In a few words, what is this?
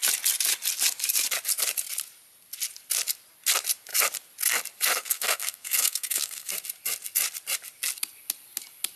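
fish scaling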